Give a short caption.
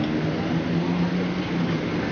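Traffic on a busy city street: vehicle engines running.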